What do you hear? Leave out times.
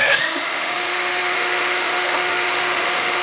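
Electric saw motor running at a steady speed.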